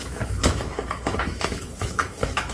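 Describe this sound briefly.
Fork stirring thin pancake batter in a plastic bowl, with irregular small clicks and taps as the fork knocks and scrapes against the bowl.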